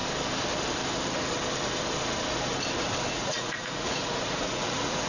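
Steady roar of a gas wok burner under a large wok of instant noodles steaming in sauce, with a few sharp metal clinks of a ladle against the wok around the middle and near the end.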